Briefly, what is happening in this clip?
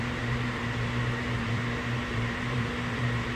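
Steady low electrical or fan-like hum with a faint hiss, unchanging throughout.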